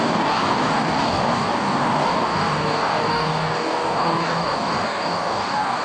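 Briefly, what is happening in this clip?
A steady, high-pitched insect chorus trilling at one pitch.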